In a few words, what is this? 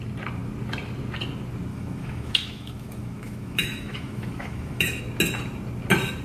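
fork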